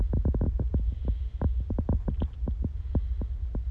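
Low wind rumble on the microphone, with a run of rapid, irregular crackles over it.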